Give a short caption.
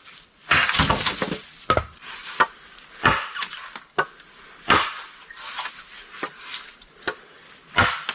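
Irregular hollow knocks and clatters of bamboo poles and wood being handled and dropped onto a pile, over a faint insect buzz.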